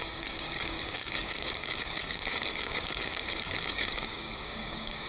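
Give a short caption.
Light crinkling and scratching rustles in scattered clusters, from movement against the material of a fabric cat tunnel.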